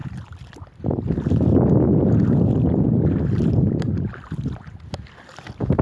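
Wind buffeting the microphone in gusts: a low rumble that swells about half a second in and holds for some three seconds, drops away, then rises again near the end.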